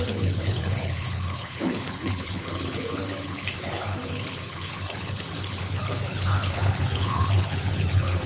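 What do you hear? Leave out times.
Chicken curry gravy bubbling and sizzling in a kadai on the stove: a continuous crackle and spluttering, with a low hum underneath.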